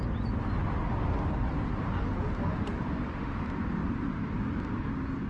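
Street ambience: a steady rumble of road traffic, with a few faint bird chirps near the start.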